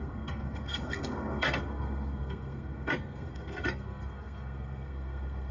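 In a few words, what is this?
metal plate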